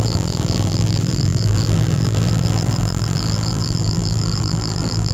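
Insects chirping outdoors in a steady repeating rhythm of short high pulses in small groups, over a low rumble.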